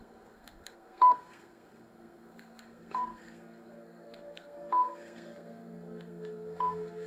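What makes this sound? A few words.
two-way radio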